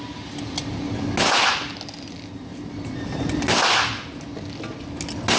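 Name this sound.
pistol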